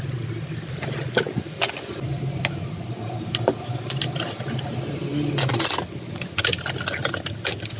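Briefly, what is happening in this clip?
Hard plastic toy construction pieces clicking and clattering as they are handled and pushed together.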